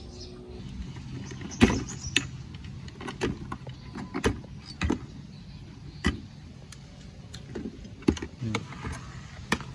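Irregular clicks and light knocks as wire connectors are unplugged from an old CRT television's main circuit board and the board is lifted out of its plastic chassis. The loudest knocks come about one and a half seconds in and near eight and a half seconds in.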